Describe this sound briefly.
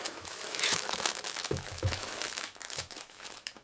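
Hands rummaging in a cardboard box, crinkling and rustling the packaging and fabric of a parcel, with small knocks.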